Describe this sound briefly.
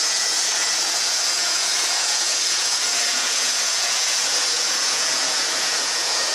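HO-scale model train running on the layout's track: a steady electric whir with a hiss.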